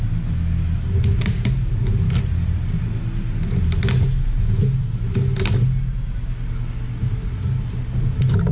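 Oil filter cutter being worked around a spin-on oil filter can held in a vise, giving a few sharp metallic clicks and scrapes as the cutter is turned. Under it, a steady low hum, the loudest thing throughout.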